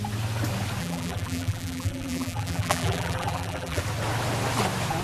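Elephant wading through a shallow stream, its legs sloshing and splashing the water with each step.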